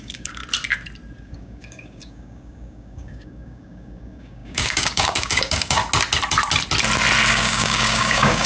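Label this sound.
frying pan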